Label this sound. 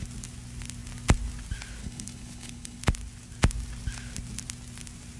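electrical hum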